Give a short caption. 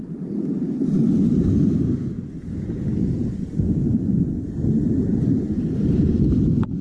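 Sea waves breaking and washing over a shingle beach, mixed with wind buffeting the microphone.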